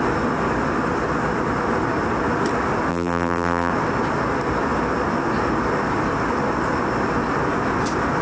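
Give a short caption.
Steady cabin noise of an Airbus A321 airliner in flight: engine and airflow noise, even in level, with a faint steady hum underneath.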